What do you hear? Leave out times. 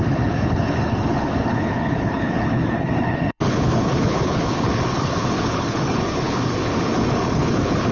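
Mil Mi-8 helicopter in flight, heard from inside the cabin: the loud, steady noise of its twin turboshaft engines and main rotor.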